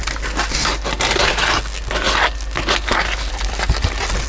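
Plastic packaging wrap around a cardboard parcel crinkling and tearing as it is pulled off by hand, with a few sharp clicks.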